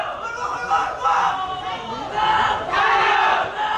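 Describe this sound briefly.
A team of lion dancers shouting together in unison.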